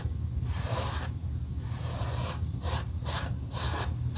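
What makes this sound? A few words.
sponge rubbing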